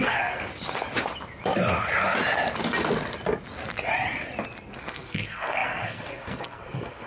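Footsteps and handling noise from a handheld phone as the person carrying it walks, with a few sharp knocks scattered through.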